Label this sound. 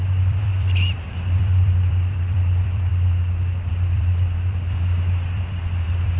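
bird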